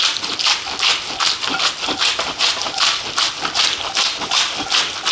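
Spaghetti being flipped in a frying pan in a loose egg-and-cheese carbonara sauce: an even run of soft wet slaps, about three a second. The tossing works the pasta's surface starch into the sauce to thicken it.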